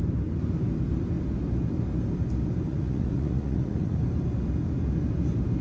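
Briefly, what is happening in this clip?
Steady cabin noise inside a Boeing 787-9 Dreamliner in climb after take-off: a constant low rumble of engines and airflow, with a faint high steady whine above it.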